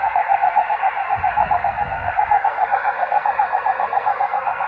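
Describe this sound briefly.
Steady mid-pitched carrier tone from a microwave amateur radio receiver's speaker, with a rapid rough flutter: the 'auroral' sound of a signal arriving by rain scatter off a cloud, heard while the dish is being peaked on it. A few faint knocks from handling the dish.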